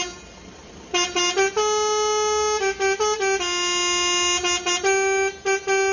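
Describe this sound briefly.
Telolet horn on a Mercedes-Benz Actros truck: a set of pitched air horns playing a tune note by note.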